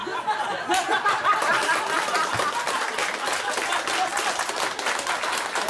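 Studio audience laughing at a punchline, breaking into applause about half a second in, with steady clapping and laughter mixed through it.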